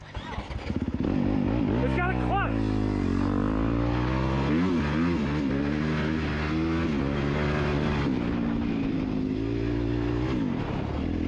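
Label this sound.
dirt bike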